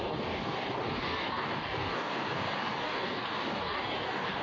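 Ocean surf breaking and washing up a sandy beach in a steady rush, with gusty wind on the microphone.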